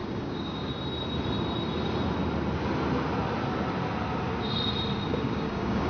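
Marker pen squeaking on a whiteboard in short writing strokes, over a steady rumbling background noise that slowly grows louder.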